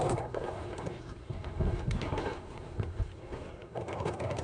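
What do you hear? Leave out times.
Home sewing machine with a walking foot stitching through the layers of a quilt in two runs.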